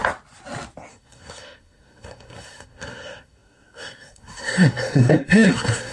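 A man's short breathy chuckles, a few quick bursts of laughter about four and a half seconds in, after a stretch of near quiet in a small room.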